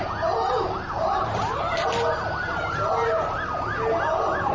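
Several emergency-vehicle sirens sounding at once: one in a fast yelp of about four sweeps a second, another rising in pitch nearly two seconds in and then falling slowly. A short sharp click a little past two seconds in.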